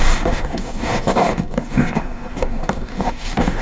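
Cardboard box being slid out of its snug cardboard sleeve: a soft, steady rustling scrape with a few small knocks, the sharpest near the end.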